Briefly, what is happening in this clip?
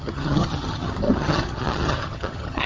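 Plastic packing material crinkling and rustling as items are pulled out of a cardboard box.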